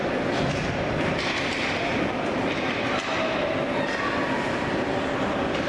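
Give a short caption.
Indoor ice hockey game din: a steady rumble of skate blades on the ice, dotted with scattered clacks of sticks and puck, under the chatter of spectators.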